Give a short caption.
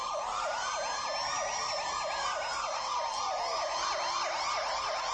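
Several fire engine sirens sounding together.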